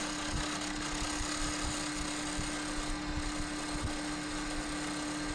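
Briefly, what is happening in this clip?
Wood lathe running with a faint, steady hum while a turning tool shaves a spinning wooden handle blank, giving an even hiss of cutting with a few light ticks.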